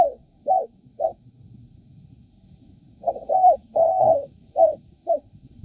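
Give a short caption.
Spotted dove cooing.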